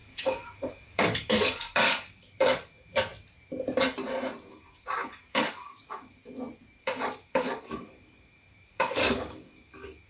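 Spoons scraping and clinking against a frying pan and a bowl as fried rice is scooped up, in irregular strokes with pauses between.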